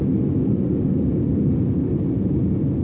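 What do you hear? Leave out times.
A Boeing 767's twin turbofan engines at takeoff power, heard inside the cabin as a loud, steady roar through the takeoff roll and lift-off, with a faint steady whine above it.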